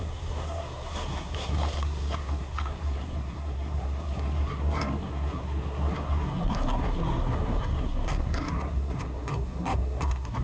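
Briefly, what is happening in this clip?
Steady low rumble of a detachable chairlift ride heard from inside the closed bubble, with wind buffeting.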